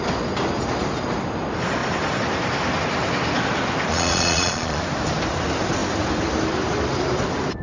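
A train rumbling steadily along the rails, with a brief high wheel squeal about four seconds in.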